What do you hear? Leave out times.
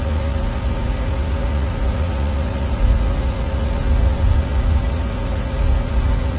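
Steady electrical mains hum with hiss from the recording microphone.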